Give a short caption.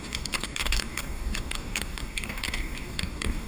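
Mountain bike rolling along a dirt trail: a continuous patter of small clicks and rattles from the tyres and bike over the ground, with a low wind rumble on the microphone.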